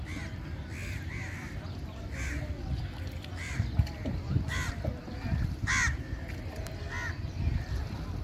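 Crows cawing repeatedly, about nine separate caws spaced roughly a second apart, the loudest about six seconds in, over a steady low rumble.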